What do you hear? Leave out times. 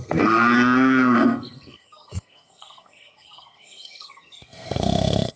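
Cow mooing.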